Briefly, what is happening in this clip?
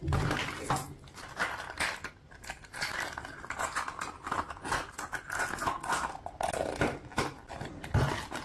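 Hands handling a blue plastic toy capsule and small cardboard jigsaw pieces, making a steady run of plastic clicks, rattles and rustles with a few heavier knocks.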